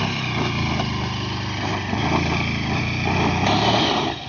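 Honda Unicorn's single-cylinder four-stroke motorcycle engine running under throttle as the rear wheel spins on loose, slippery dirt up an embankment. Near the end there is a short burst of scrabbling noise, then the engine sound drops away suddenly.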